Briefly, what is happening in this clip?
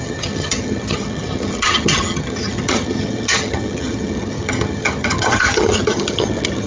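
Plastic clicks, knocks and rattles as a GE refrigerator's dispenser housing and control panel are handled and worked out of the freezer door.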